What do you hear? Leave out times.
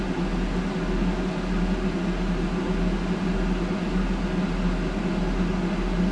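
Steady hum with a hiss from a computer's cooling fans running hard under the load of a long render.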